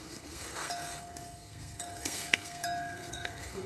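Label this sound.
metal clink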